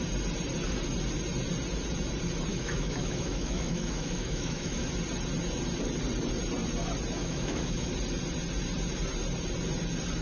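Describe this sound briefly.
Gas-fired rotating bread oven running: its burners and machinery make a loud, steady, even noise with a low hum underneath.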